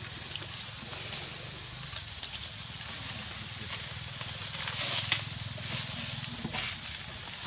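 Steady, unbroken high-pitched insect chorus, with a few faint rustles in dry leaf litter.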